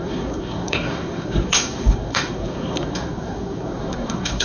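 Crab leg shell being cracked and snapped apart by hand: a few sharp cracks, the loudest a little under two seconds in.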